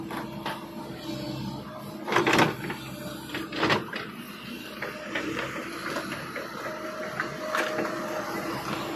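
JCB 140 crawler excavator running and travelling on its steel tracks, a steady engine and hydraulic hum with two loud clunks about two and a half and four seconds in.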